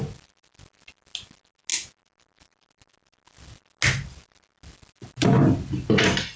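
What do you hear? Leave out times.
K'nex plastic rods and connectors clicking as they are snapped together: about seven sharp clicks and knocks at irregular intervals.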